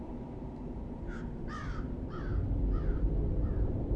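A crow cawing: a string of short caws with a falling pitch, starting just over a second in, each fainter than the one before, over a low drone that swells.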